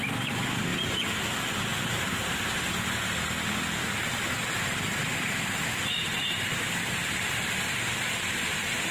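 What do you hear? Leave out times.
Steady outdoor background hiss.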